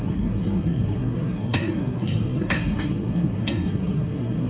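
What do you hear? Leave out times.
Metal spoons and forks clinking now and then against ceramic plates as people eat, over a steady low hum.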